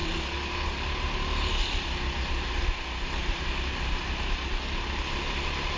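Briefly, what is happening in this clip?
Racing kart heard onboard, its engine revving up and down through the corners over a heavy low rumble. Several brief high squeals come in along the way.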